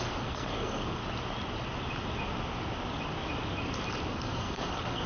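Outdoor ambience: a steady low rumble with faint bird chirps and a few soft footsteps on gravel and grass.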